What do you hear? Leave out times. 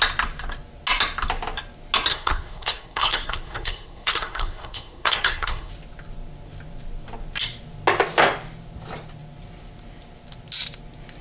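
Irregular small metallic clicks and taps of hands handling parts and threading a nut by hand onto the lower-unit mounting of an outboard motor.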